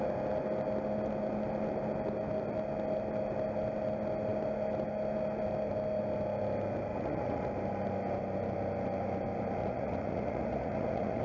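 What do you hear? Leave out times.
Motorcycle engine running steadily at cruising speed, heard from on the bike, its pitch drifting gently up and down with the throttle. Over it lies a steady hiss of wind and tyres on a wet road.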